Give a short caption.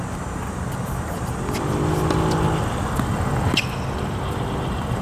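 Tennis rally.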